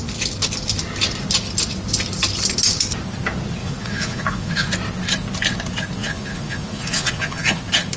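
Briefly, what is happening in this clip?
A ripe tomato being cut open and hollowed out with a metal spoon.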